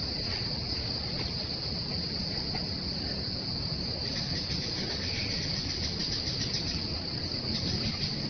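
Insect chorus: a steady high-pitched buzz, with a faster pulsing trill joining in about halfway through.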